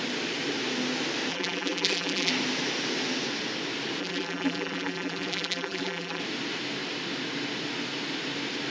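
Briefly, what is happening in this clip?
Steady roar of a glassblowing glory hole's gas burner as a blowpipe is turned in it.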